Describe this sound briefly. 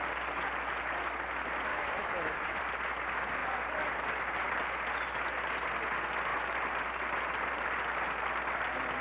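Studio audience applauding steadily, a dense, even clapping.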